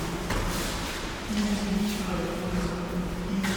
A man-made grotto in a half circle shape (having a long curved wall)...this room is a memorial to those killed during the May uprising against military rule in 1980...all surfaces are hard, stone or bronze...this recording spans the time 2 separate groups visited the grotto and the quiet/empty periods surrounding those...
29 April 2022, 11:00